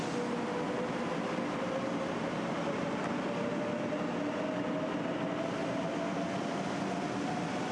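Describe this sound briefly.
JR West 500 Series Shinkansen standing at the platform with a steady running noise.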